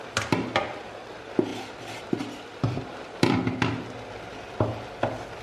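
Wooden spoon knocking against a stainless steel cooking pot as dried shrimps are stirred into simmering greens: about a dozen sharp, irregular knocks over a steady low hiss.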